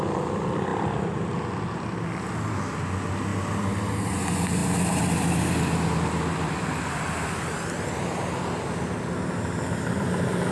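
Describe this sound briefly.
Road traffic of cruising cars driving past, engines running steadily.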